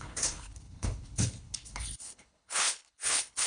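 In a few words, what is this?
power tool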